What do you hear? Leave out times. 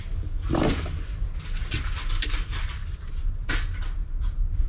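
Scattered small clicks and taps from handling a metal tape measure and pen, over a steady low hum.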